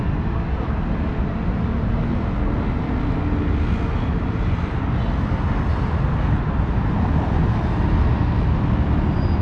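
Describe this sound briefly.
Steady city road traffic: a continuous low rumble of passing cars and buses.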